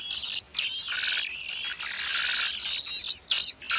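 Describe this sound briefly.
A brood of thrush nestlings begging at the nest.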